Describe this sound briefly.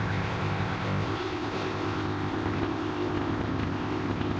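Paramotor engine running at a steady speed, starting abruptly.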